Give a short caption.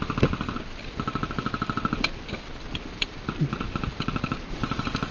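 Airsoft electric guns firing on full auto: several rattling bursts of rapid shots with short gaps between, and a few single sharp cracks.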